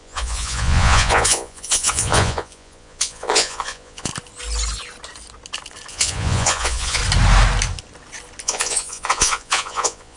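Clicks, small clinks and rustles of hands working electrical wires and a plastic wall-socket module with a screwdriver, broken by several dull thumps, the loudest about half a second in and again around six and a half to seven and a half seconds in.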